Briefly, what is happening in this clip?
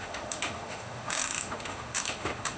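Hand tools working the steel hardware of a folding table leg: sharp, irregular metallic clicks.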